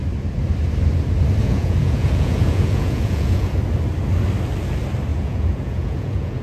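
Ocean surf: a steady deep rumble of waves, with one wave breaking and hissing that swells up about a second in and dies away about five seconds in.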